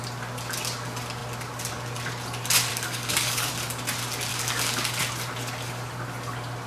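Clear plastic bag crinkling and rustling as foam clone collars are handled and pulled out of it, with a sharper crackle about three seconds in and another near the end. A steady low hum sits underneath.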